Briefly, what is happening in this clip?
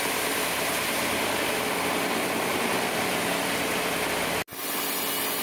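Large sawmill band saw running and cutting a teak beam into boards: a loud, steady machine hum and blade noise.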